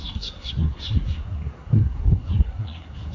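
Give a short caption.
A flock of Eurasian tree sparrows chirping.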